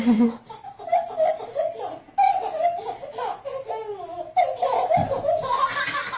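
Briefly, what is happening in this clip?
A baby laughing in several bursts of high-pitched giggles.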